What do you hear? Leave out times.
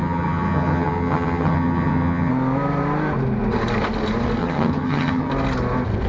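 Folk-race car's engine heard from inside its stripped cabin, revving hard and dropping repeatedly through gear changes and corners on a dirt track.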